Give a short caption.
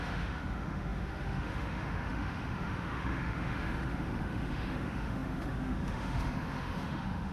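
Highway traffic.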